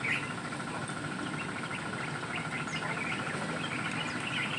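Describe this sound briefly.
Many small birds chirping in short, quick calls over a steady, fast-pulsing insect trill.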